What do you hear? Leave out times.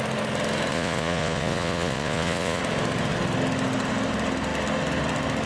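Walk-behind rotary lawn mower's small petrol engine running steadily while cutting grass, its pitch shifting a little a few times as it works.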